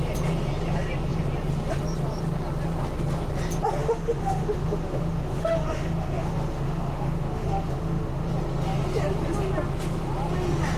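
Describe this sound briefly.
City bus engine idling with a steady low hum, heard from inside the passenger cabin while the bus stands still, with faint voices and a few brief knocks over it.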